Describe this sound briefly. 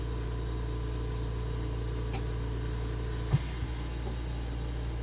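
Steady low background hum of room or equipment noise.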